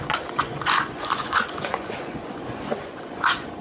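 Plastic clicks of a Rubik's cube's layers being turned by hand, a handful of irregular clicks with the loudest about three and a half seconds in.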